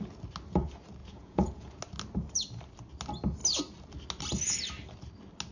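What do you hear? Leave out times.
Plastic coupling nut of a braided toilet supply line being hand-threaded onto the fill valve shank: scattered small clicks and scrapes.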